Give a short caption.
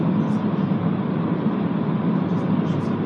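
Steady low hum and rumble inside a Montreal Metro Azur train car at Henri-Bourassa station.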